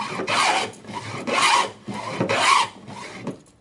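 Small wooden hand plane shaving a board in four quick strokes, about one a second, with a rasping swish on each push. The strokes stop near the end, leaving a few light knocks of wood on wood.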